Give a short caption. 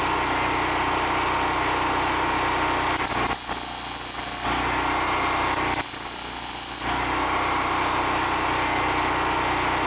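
A small engine running steadily at an even speed.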